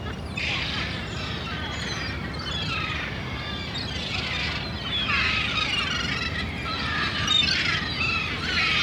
istanbul moeven - istnabul moeven
istanbul, bosporus, golden horn, animals